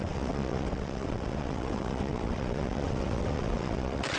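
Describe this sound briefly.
Wind buffeting the microphone and water rushing past the hull as a fishing boat runs at speed across open water.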